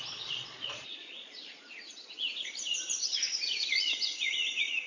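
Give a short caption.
Birds chirping and trilling all around, many short repeated calls.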